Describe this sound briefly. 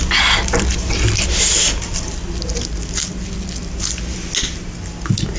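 A person chewing food close to the microphone, with several short, wet smacking and slurping sounds.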